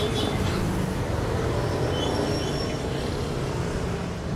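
Steady street traffic noise, with motorcycle and motorcycle-tricycle engines running.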